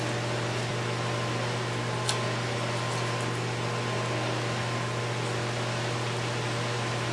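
Steady low mechanical hum with an even hiss over it, from a machine running in the background, and a couple of faint clicks from a Phillips screwdriver backing out screws on the belt sander's shroud.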